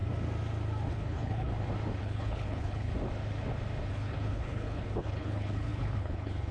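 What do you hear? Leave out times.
Motorcycle engine running under way, heard from the rider's seat, as a continuous low hum whose pitch shifts a little as the throttle changes.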